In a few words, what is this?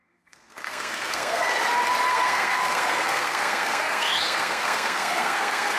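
audience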